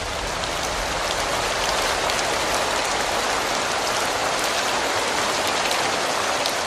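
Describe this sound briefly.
Steady rain falling, with scattered drop ticks.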